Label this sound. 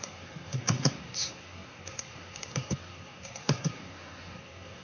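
mouse and keyboard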